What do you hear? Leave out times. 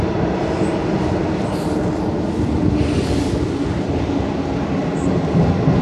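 A train running along an elevated rail viaduct: a steady rumble with a faint hum, slowly growing louder.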